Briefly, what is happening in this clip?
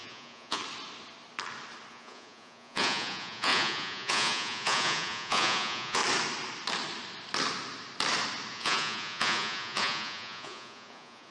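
Basketball bouncing on a hardwood gym floor.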